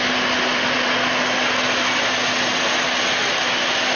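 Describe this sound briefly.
Electric model trains running around a layout: a steady rumble of wheels on the track and whirring motors, with a steady low hum underneath.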